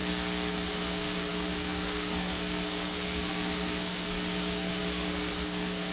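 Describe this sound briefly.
Steady electrical hum with hiss on the recording's audio line, made of several held tones.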